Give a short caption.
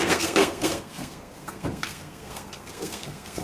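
Someone rummaging through a cluttered closet, shifting and knocking objects on the shelves.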